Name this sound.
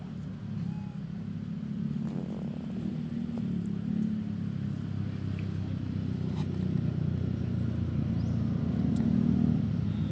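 vehicle engine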